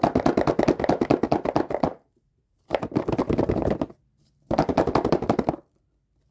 Sound effects > Objects / House appliances
A box with things inside rattling.